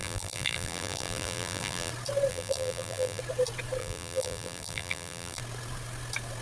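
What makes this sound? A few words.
computer mouse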